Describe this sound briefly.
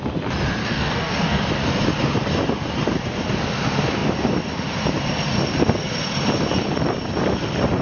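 Learjet business jet's engines running at speed as it rolls along the runway.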